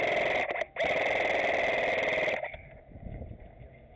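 Airsoft rifle firing full-auto close to the microphone: a short burst of under a second, a brief break, then a longer burst of about a second and a half that stops suddenly.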